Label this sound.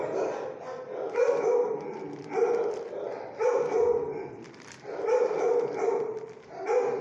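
dog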